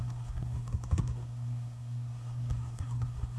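Computer keyboard being typed on, a run of quick, irregular key clicks, over a steady low hum.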